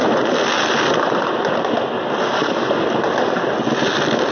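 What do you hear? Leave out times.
Many fireworks and firecrackers going off at once.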